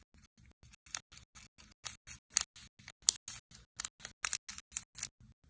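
Candy sprinkles shaken from a small plastic cup onto soft slime in a plastic tub: faint, crisp rattling and ticking that starts about a second in and stops near the end.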